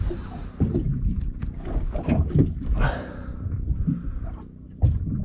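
Irregular knocks and bumps of gear being handled in a small fishing boat.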